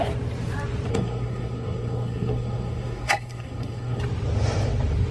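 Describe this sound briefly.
Metal hand tools clinking while a harness wire is cut and worked with wire cutters.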